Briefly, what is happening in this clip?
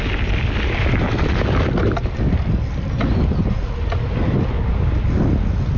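Wind rushing over a GoPro action camera's microphone while cycling, with road traffic passing alongside.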